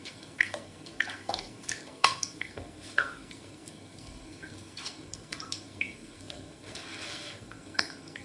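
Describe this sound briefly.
Hands swishing and splashing water in a stainless steel tray, stirring slime powder into it, with two longer stretches of sloshing and many short splashes and drips in between.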